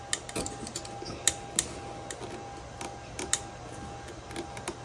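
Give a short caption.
Light, scattered clicks and taps of hands handling the wires and connectors at the relay on a MIG welder's control board, inside its sheet-metal case.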